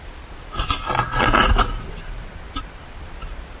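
Brief handling noise: a short rustling scrape about a second in, lasting under a second, with near silence around it.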